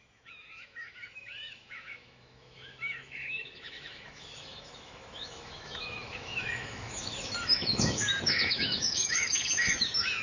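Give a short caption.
A chorus of many songbirds chirping and singing together, with quick trills among the calls.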